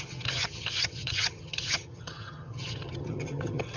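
Pokémon trading cards being flipped through by hand, each card sliding and flicking off the stack with a faint slap and rustle. A quick run of flicks comes in the first two seconds, then a pause, then a couple more near the end.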